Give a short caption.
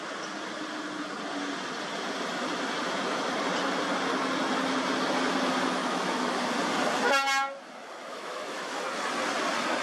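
A MAN TGS tractor unit hauling an excavator on a low trailer, its diesel engine and tyres growing louder as it approaches.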